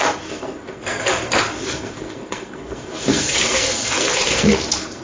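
Pots and utensils clinking and knocking on a stovetop, with a hiss lasting about a second and a half just past the middle.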